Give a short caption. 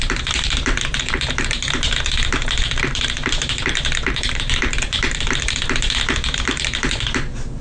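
Continuous fast typing on a Smith and Rune Iron165 mechanical keyboard with lubed vintage Cherry MX Black linear switches, an aluminium plate and GMK keycaps: a dense, steady stream of keystroke clacks with a couple of very brief pauses.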